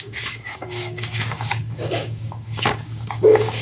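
Paper rustling as an instruction booklet is handled, in a series of short light rustles, over a low steady hum.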